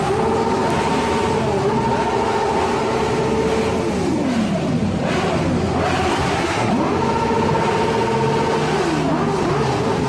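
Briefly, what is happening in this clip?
Several motorcycle engines revved hard again and again, overlapping.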